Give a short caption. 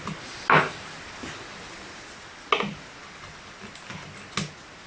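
Wood carving tools and hands knocking and clicking on a carved wooden relief panel: a few sharp knocks.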